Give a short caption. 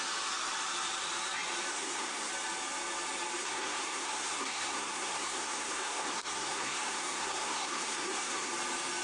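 Steam tank locomotive No. 24 Calbourne, an LSWR O2 class, setting off.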